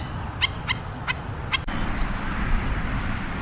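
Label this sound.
shorebird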